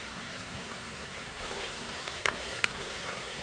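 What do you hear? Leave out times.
Onions and garlic frying and sizzling in a hot wok.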